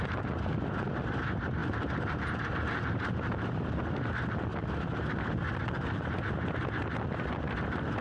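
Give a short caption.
Steady running noise of an open-sided passenger vehicle under way, engine and tyre-on-road noise together, with wind buffeting the microphone.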